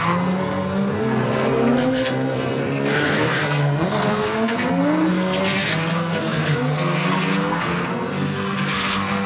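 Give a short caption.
Cars drifting: engines revving up and down over long, repeated tyre squeals that swoop in pitch as the tyres slide.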